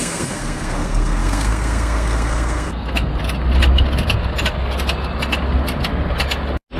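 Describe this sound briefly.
Front-loader tractor engine running and revving under load while its bucket tips oats into a grain trailer.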